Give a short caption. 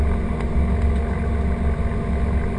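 Cessna 414A's twin turbocharged Continental piston engines idling on the ground, a steady, even drone heard from inside the cabin.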